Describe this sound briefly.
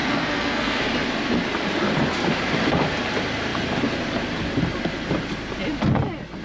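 Lifted Jeep on 37-inch tyres driving over loose rock inside a narrow mine tunnel: a steady mix of engine and tyres on gravel.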